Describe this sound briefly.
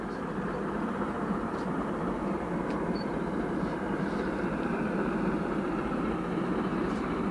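Bavarian S 3/6 steam locomotive and its special train approaching in the distance: a steady rumble that grows gradually louder, with two short sharp clicks.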